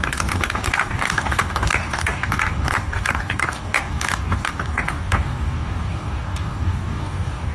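A run of sharp claps, about three a second and slightly uneven, that stop about five and a half seconds in, over a low steady rumble.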